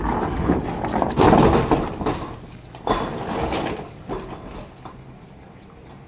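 Corrugated metal roof sheet being pushed and slid over the metal roof, scraping and rattling in two spells, the louder about a second in.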